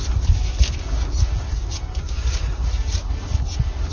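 Gloved hands screwing a new oil filter onto its mount by hand: a string of short scratchy rubs of glove against the filter can, roughly two a second, over a low rumble.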